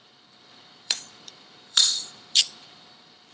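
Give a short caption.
Small metal hand tools clicking and ticking against small metal turbocharger parts.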